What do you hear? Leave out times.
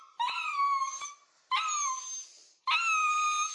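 Siberian husky in a cone collar howling and yowling in distress while held for an injection.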